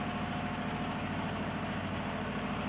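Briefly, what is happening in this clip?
A heavy engine running steadily: a constant low hum with a faint higher whine, unchanging throughout.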